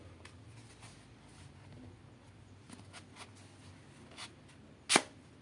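Homemade EVA-foam and cardboard card deck and Dragvisor Zwei prop being handled: a few soft taps and clicks as the deck is fitted into the visor, then one sharp, loud click about four and a half seconds in as it goes in.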